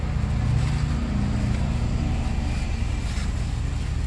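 Steady low background rumble, with faint rustles of tissue paper being handled near the end.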